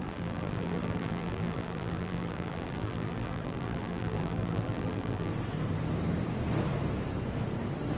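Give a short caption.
Car engine running at low revs with a low, steady engine note, with street traffic noise behind it.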